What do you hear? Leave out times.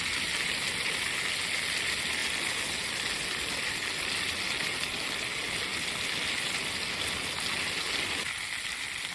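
Crimson glory vine (yamabudo) berries frying in hot oil: a steady bubbling sizzle.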